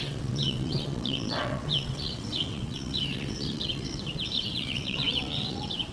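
Small birds chirping in a rapid series of short, high calls over a low, steady background rumble.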